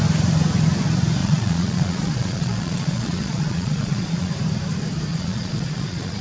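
Motor engine running with a steady low hum that slowly fades.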